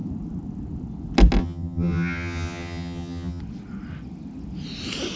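A single heavy thump about one and a half seconds in as a man clambers up through a yacht's forward deck hatch, followed by brief scuffing and rustling of his movement.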